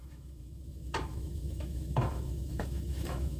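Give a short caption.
Metal poker knocking against logs and the steel firebox of a wood stove while the fire is stirred up.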